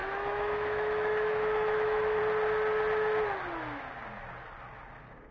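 Electric belt sander, clamped upside down as a bench sander, running at a steady whine. About three and a half seconds in it is switched off and the motor winds down, the whine falling in pitch and fading out.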